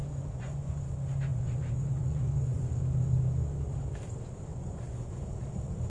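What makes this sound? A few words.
shovel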